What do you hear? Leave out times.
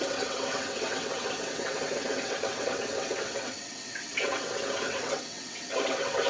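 Cold water running from a bathroom tap into a sink while someone washes their face.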